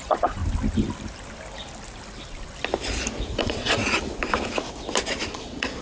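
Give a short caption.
White domestic ducks quacking in short calls.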